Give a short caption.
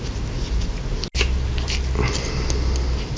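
Small scattered clicks and light scrapes from handling small parts by hand, over a low rumble.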